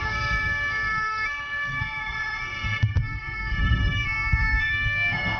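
Police motorcycle siren sounding through the pursuit, a two-tone wail stepping back and forth between pitches, over low wind and engine rumble from the moving bike.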